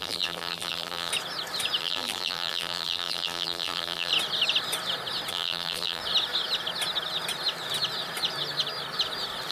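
A large flock of domestic chicken chicks peeping continuously: many short, high cheeps, each sliding down in pitch, overlapping into a dense chorus.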